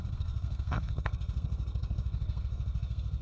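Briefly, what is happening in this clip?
Motorised outrigger boat's engine running steadily, a rapid, even low pulsing, with a few brief sharp clicks over it.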